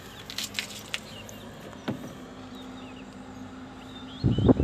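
Steady low hum of a distant engine with birds chirping. About four and a half seconds in, a loud gust of wind starts buffeting the microphone.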